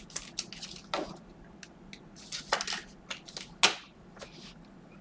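Hands tearing open a Panini Mosaic football card pack wrapper and handling the cards inside: a string of short crinkles and clicks that thins out in the last second or so.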